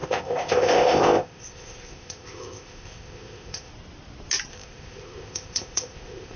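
Clear plastic wrapping crinkling for about two seconds as a small USB-C charger is unwrapped, then a few light clicks and taps as the plastic charger is handled.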